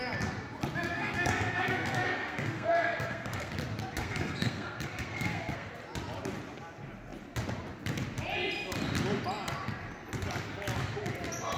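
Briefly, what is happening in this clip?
A basketball being dribbled on a hardwood gym floor at times, amid voices of players and onlookers throughout the gymnasium.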